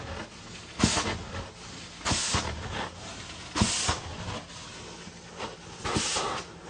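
Carpet-cleaning wand of a truck-mounted hot water extraction machine being stroked across carpet. A steady machine hum runs underneath, and four loud hissing rushes come every second or two as the wand works.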